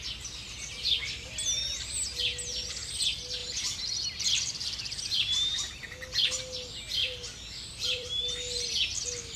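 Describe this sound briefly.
Spring dawn chorus: many songbirds chirping, trilling and singing over one another.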